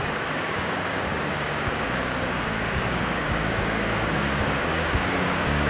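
Rain falling on a corrugated tin shed roof: a steady hiss, with a few short low knocks near the end.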